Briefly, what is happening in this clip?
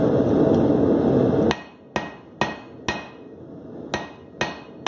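Hand hammer striking a red-hot steel bar on an anvil, drawing it out: about fifteen sharp blows in quick runs of three to five, each with a short ring. A steady hum cuts off abruptly just before the first blow and fades back in after the last.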